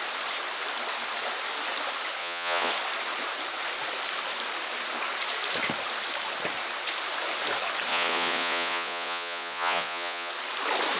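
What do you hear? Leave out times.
Stream water running.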